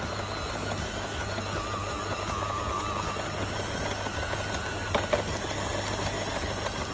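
Electric stand mixer with dough hooks running steadily as it kneads stiff bread dough: a low motor hum with a wavering higher whine. Two short sharp knocks come about four and a half seconds in.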